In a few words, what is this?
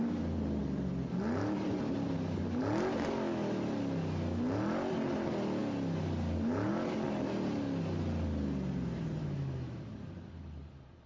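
motorcycle engine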